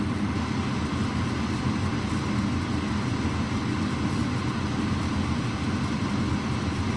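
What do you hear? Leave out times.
Gas furnace's draft inducer motor running steadily during the ignition sequence while the hot surface igniter heats.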